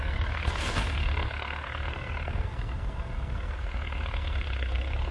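Belarus 1025 tractor's turbocharged diesel engine running steadily under load as it pulls a field implement, heard from across the field. A brief hiss comes about half a second in.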